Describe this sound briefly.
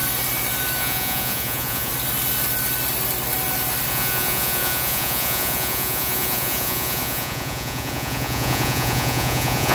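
Homemade band sawmill ripping a teak beam: the blade cuts steadily through the wood over the steady hum of the machine's motor.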